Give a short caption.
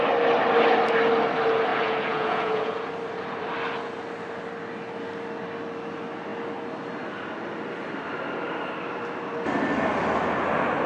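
Bombardier CRJ-200 regional jet on its landing roll, its engine whine falling slowly in pitch.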